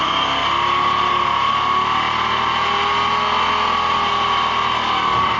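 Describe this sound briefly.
Treefarmer skidder's diesel engine running as the machine is driven.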